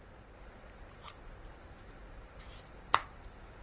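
Playing cards being handled in the hands: a few faint ticks of the cards, then one sharp card click about three seconds in.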